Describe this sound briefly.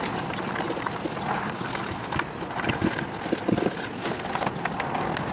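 Scattered light clicks and taps over a faint steady hiss. A small paint roller is being worked across a wooden boat floor and bumped against a deck support while rolling on primer.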